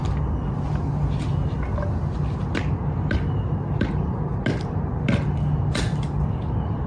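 A baseball bat striking a small RC car battery pack lying on pavement: five sharp hits in a steady rhythm, about two-thirds of a second apart, after a lighter tap.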